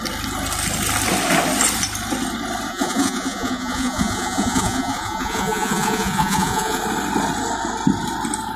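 Kubota skid-steer loader working, its newly replaced engine running steadily under load with a few held whining tones. Over it runs a steady rushing noise of rubble and gravel under the wheels and bucket.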